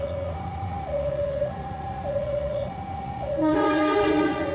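Level-crossing warning alarm sounding a two-tone signal, switching between a low and a higher tone about every half second, while a diesel locomotive approaches. About three and a half seconds in, the locomotive sounds its horn for about a second; the horn is the loudest sound.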